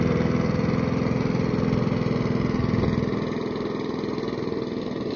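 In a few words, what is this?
lawn mower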